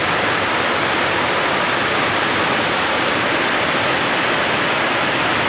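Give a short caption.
Swollen, muddy river rushing fast over rocks.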